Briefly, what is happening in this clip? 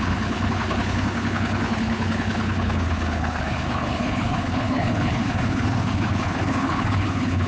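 2000 Ford SVT Contour's 3-litre V6 (Escape block, Cougar 2.5 heads, SVT cams) running, its speed stepping up and down several times, with the engine knock the owner is demonstrating.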